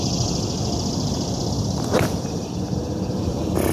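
Golf club striking a ball on a full swing: one sharp, loud crack about two seconds in, with a brief swish building just before it. The strike is a clean, pure one.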